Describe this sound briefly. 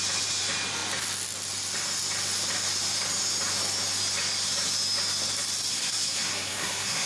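Robotic MIG welding arc on steel, crackling steadily and without a break, over a steady low hum.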